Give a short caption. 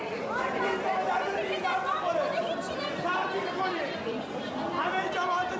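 A crowd of people talking at once.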